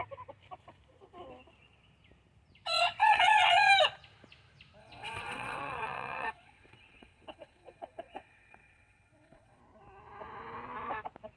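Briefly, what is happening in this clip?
Backyard chickens clucking, with a few louder calls.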